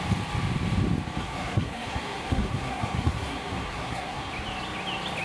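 Steady hum of a generator running next door. Wind buffets the microphone with uneven gusts for the first few seconds. Near the end a bird gives a run of short, quick chirps.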